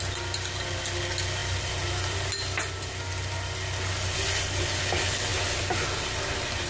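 Onion-tomato masala sizzling in oil in a nonstick pan as a wooden spatula stirs cashew paste into it, with a few light taps and scrapes of the spatula against the pan.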